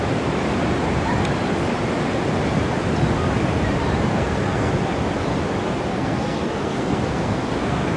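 Steady rush of Pacific surf, with wind on the microphone.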